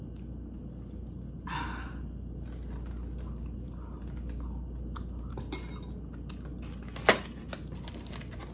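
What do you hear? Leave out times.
A wrapper crinkled and torn open by hand.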